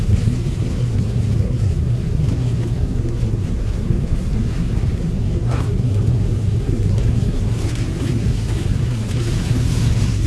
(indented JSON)
{
  "title": "Warren Landing Rd, Garrison, NY, USA - Wind over the Tidal Marsh",
  "date": "2020-02-29 15:00:00",
  "description": "Recording made overlooking the Hudson River tidal marsh part of the Constitution Marsh Audubon Center and Sanctuary.\nSounds of dry leaves rustling in the wind, and the sound of a distant the Amtrak train horn.\nThis tidal marsh is a vital natural habitat for many species of wildlife and is a significant coastal fish habitat and a New York State bird conservation area.",
  "latitude": "41.40",
  "longitude": "-73.94",
  "altitude": "5",
  "timezone": "America/New_York"
}